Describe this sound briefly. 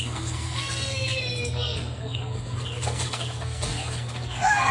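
Roosters crowing several times.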